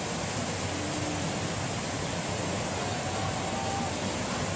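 Loud, steady rush of water from an artificial wave ride: a sheet of water pumped continuously at high speed.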